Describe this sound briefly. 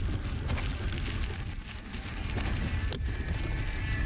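Mountain bike rolling along a dirt trail: wind buffeting the action camera's microphone and tyres rumbling over the dirt, with a thin high-pitched squeal that comes and goes in short bursts.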